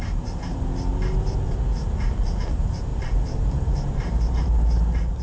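Car interior rumble of engine and road as a car picks up speed from a crawl, with a light ticking a few times a second over it. The sound cuts off abruptly at the end.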